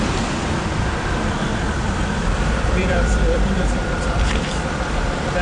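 Steady background road traffic: a continuous rumble and hiss, with a faint passing-vehicle tone in the middle.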